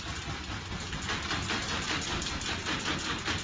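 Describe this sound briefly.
Aging front-loading washing machine spinning out of control.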